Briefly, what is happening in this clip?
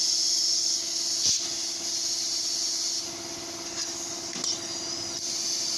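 Compressed air hissing loudly into a closed blow mould through a hand-held copper blow pipe, inflating a soft plastic tube into a pipe elbow.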